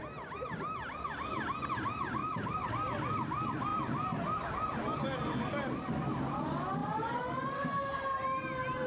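Emergency-vehicle siren on a fast yelp, about four cycles a second, switching about six seconds in to a wail that rises and then falls slowly. A low rumble runs beneath it.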